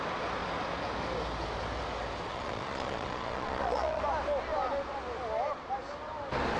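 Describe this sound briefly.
Car engines on a busy street as cars drive past and accelerate, the engine pitch rising and falling several times over steady traffic noise.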